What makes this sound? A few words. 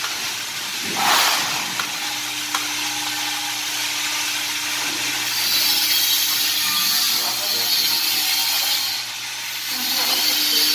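press brake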